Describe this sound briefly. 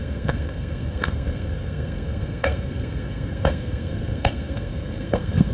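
Repeated sharp strikes of a hand tool on a hard object, about twenty in all.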